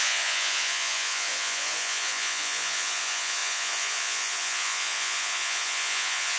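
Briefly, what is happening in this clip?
Dental high-volume suction running in a patient's open mouth.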